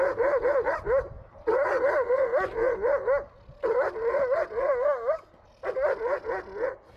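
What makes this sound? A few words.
dog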